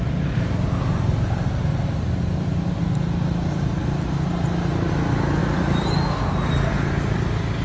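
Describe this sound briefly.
Steady low mechanical rumble of a running motor.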